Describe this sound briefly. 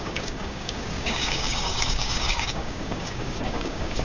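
Paintbrush being worked over a spalted beech mug.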